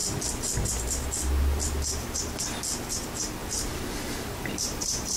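Straight razor scraping through lathered stubble on the neck: faint, quick, short strokes, several a second, in runs with a brief pause about three and a half seconds in.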